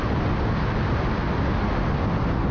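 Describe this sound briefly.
Porsche 911 Carrera S flat-six engine running at speed, its note shifting a few times as the car speeds up and slows, under heavy wind and tyre noise on an outside-mounted microphone.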